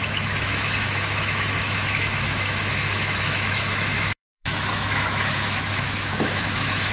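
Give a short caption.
Meat curry sizzling and simmering in a metal pot over a steady low hum, with a wooden spoon stirring and giving a few light knocks.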